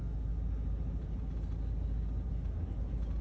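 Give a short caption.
Speed boat's engines and hull running steadily across the sea, a loud, even low rumble heard from inside the cabin.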